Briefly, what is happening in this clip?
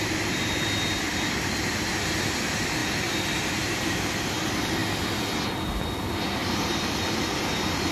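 Jet turbine running steadily: a loud, even rush with a thin high whine over it.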